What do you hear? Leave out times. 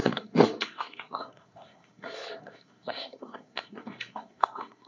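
Close-miked chewing and crunching of a mouthful of silkworms with egg and king chilli, in irregular bursts of crackling with a few sharper crunches.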